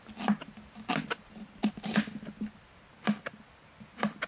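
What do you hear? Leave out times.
Knife chopping vegetables.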